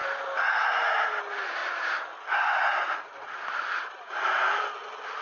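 A rider breathing hard after laps on the mini MX track, a few heavy breaths about two seconds apart. Under them a faint whine from the Light Bee's electric motor falls in pitch as the bike slows, then rises slightly near the end.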